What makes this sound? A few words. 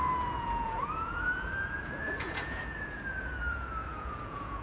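siren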